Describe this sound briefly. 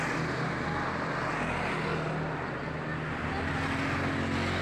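Road traffic passing on a street.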